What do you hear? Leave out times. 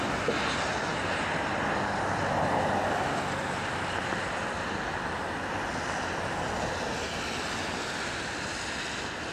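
Steady road traffic noise, with several vehicles passing by and swelling louder a few times.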